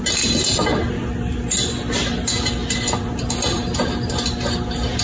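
Light clicks and taps of a small blue fixture and hardware being handled and set onto a Ford Coyote 5.0 aluminium cylinder head: a quick cluster in the first second, then single ticks scattered through the rest.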